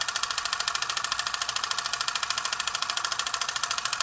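Film projector running, a fast, even mechanical clatter.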